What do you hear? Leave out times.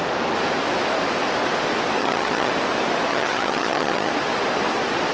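River stream running below: a steady, even rush of water.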